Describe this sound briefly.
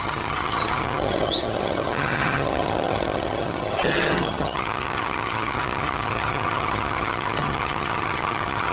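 A miniature toy tractor's small motor runs steadily with a faint whine.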